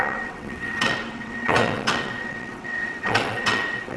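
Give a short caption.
Rocla electric reach truck moving off and manoeuvring.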